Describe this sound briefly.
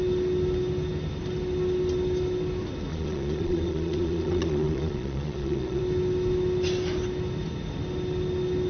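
An airliner's jet engines heard from inside the cabin.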